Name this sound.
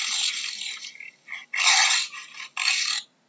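jaguar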